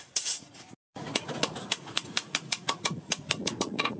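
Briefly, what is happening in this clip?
Hand hammer beating a hot steel knife blade, forged from a motorbike sprocket, on a small steel post anvil.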